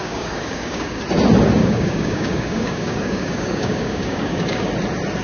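Steady running noise of a PE double-wall corrugated pipe extrusion line, with a brief louder rumble about a second in.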